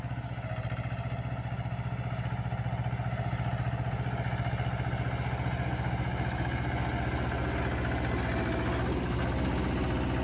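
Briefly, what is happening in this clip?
Mahindra Jivo 245 DI 24 HP mini tractor's two-cylinder diesel engine running steadily while pulling a ridger through tilled soil. It grows steadily louder as the tractor comes closer.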